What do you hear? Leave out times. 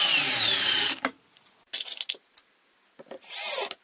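Cordless drill driving countersunk screws into wood.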